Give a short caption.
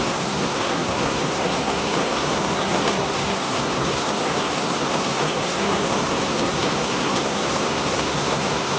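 Steady, continuous rain falling: an even hiss of drops with fine ticks of single drops scattered through it, unchanging in strength.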